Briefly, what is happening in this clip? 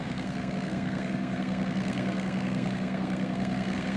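IL-2 Sturmovik's Allison V-1710 V12 engine (taken from a P-38) running on the ground, propeller turning. It idles steadily.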